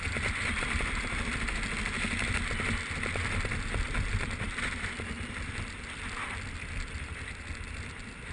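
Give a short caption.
Wind buffeting a skydiver's camera microphone during the descent under an open parachute: a steady, rough low rumble with a rapid flutter.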